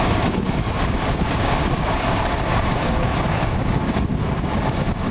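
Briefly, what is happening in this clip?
Fire engines running their pumps to feed the hose lines: a steady mechanical drone with faint high whining tones.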